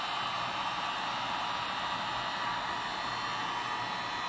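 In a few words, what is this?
heat gun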